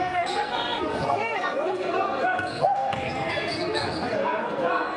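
Live basketball game sound in a gym: rubber-soled sneakers squeaking on the court in many short chirps, the ball bouncing, and voices calling out, all echoing in the large hall.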